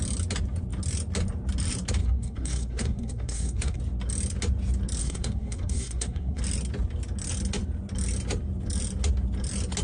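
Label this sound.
ratchet wrench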